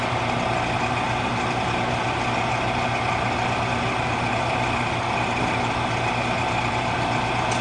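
Steady low machinery hum from the running glove box equipment, even throughout, with a low droning tone under it.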